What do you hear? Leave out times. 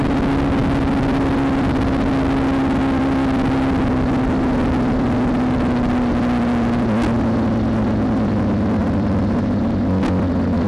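BMW S1000RR inline-four engine running with its muffler removed, loud and unmuffled while riding.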